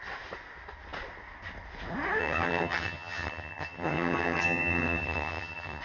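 Wordless rising and falling vocal sounds from a man, twice, over scattered handling clicks and knocks, with a steady high beep starting suddenly a little past the middle and lasting about a second.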